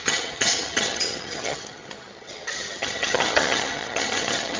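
Airsoft replica rifles firing: irregular sharp clicks and cracks, thicker about three seconds in, echoing in a large empty concrete hall.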